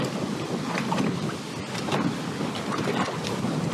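Wind buffeting the microphone outdoors: a steady, rushing noise.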